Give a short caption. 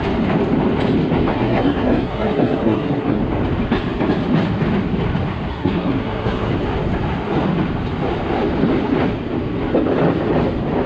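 Passenger train carriage running along the track, a steady rumble with the wheels clattering over the rails, heard through an open door or window.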